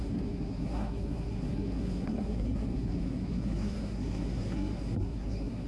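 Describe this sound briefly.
Steady hum of a Stockholm Metro C6 subway car standing still in a tunnel.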